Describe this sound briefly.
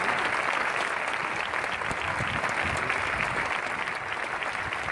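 A large crowd applauding, a dense, steady clapping that goes on without a break.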